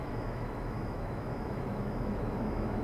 Crescent Heights, Calgary, AB, Canada - Garbage Room Bleeping
A weird refuge for the cold and tired. It was very warm in this outdoor nook, surrounded on almost all sides. This building is currently under construction, and it smells new and looks new, and no one is around. I could have fallen asleep; I should have fallen asleep. Why is the garbage room bleeping anyway?
Zoom H4n Recorder jammed under a locked door